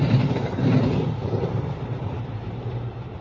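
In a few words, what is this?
train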